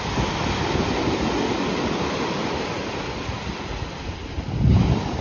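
Small ocean waves breaking and washing up a sandy beach, with wind on the microphone; a louder low rumble comes about four and a half seconds in.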